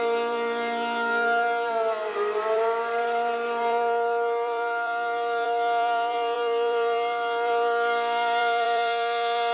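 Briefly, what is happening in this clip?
A quick string of DTMF activation tone beeps.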